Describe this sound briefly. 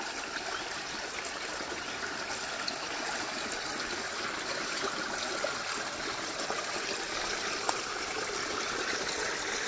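Shallow karst stream trickling over stones and draining away between rocks into a swallow hole, growing gradually louder.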